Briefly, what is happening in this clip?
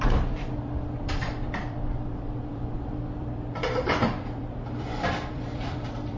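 Kitchen handling noises: scattered knocks and clunks of cookware and cupboard doors as a pot is set onto the electric stove.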